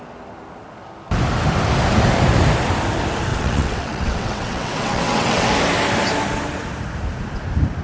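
Loud rush of road traffic mixed with wind noise on the microphone, cutting in abruptly about one and a half seconds in. Before it, a quiet steady hiss.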